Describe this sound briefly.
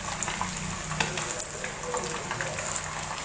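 Masala-coated seer fish (vanjaram) steaks shallow-frying in hot oil in a small pan: a steady sizzle with many small crackles and pops.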